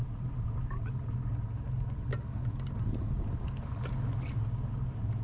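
Jet boat engine running steadily, a constant low hum with no change in pitch.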